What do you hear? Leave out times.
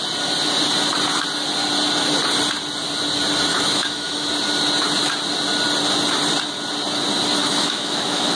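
Envelope folding and gluing machinery running.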